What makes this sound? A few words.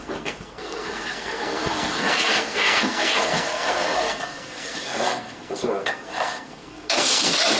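hand saw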